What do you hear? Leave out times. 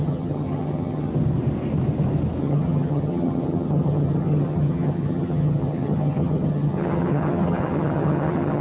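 Bomb explosions heard as a long rumble over a steady low drone.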